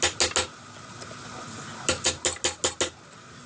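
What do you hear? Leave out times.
A wood chisel driven into hardwood by rapid hammer taps to chop out a mortise.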